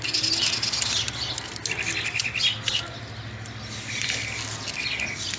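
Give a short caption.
Birds chirping and twittering, with a few sharp metal clicks and taps from a screwdriver and vice grip working at a stuck piston pin in a small Briggs & Stratton engine.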